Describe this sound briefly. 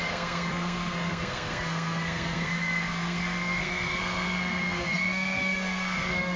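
Random orbital sander running steadily against a cork block: a constant motor hum with a higher whine whose pitch wavers slightly as the pad is worked over the surface.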